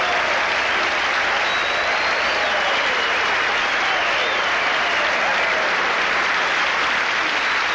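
Studio audience applauding steadily, with a few cheering voices mixed in.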